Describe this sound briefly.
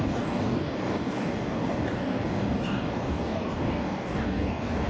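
Union Pacific freight locomotive's air horn sounding as it passes.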